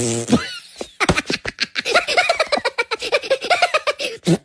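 A short low buzzing tone ends about half a second in, then a person giggles in quick, high-pitched bursts.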